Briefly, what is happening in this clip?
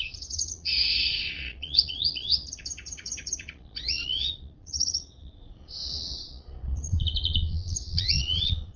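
A European greenfinch singing: rapid trills and twittering phrases mixed with buzzy notes, in bursts broken by short pauses.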